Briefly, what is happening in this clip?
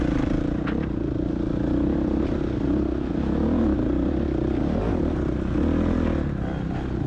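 Four-stroke dirt bike engine, a Husqvarna FX 350, revving up and down without a break as it is ridden through a race course.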